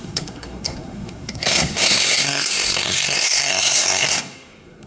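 A few light metal clicks as the socket and wrench are set on the jack wheel's bolt, then a cordless drill runs twice, each time for about two seconds with a short pause between, driving a 19 mm socket to tighten the wheel's nut and bolt.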